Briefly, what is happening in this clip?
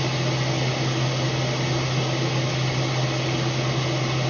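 Fresh egg noodles deep-frying in a wok of hot oil, the oil sizzling steadily over a constant low hum.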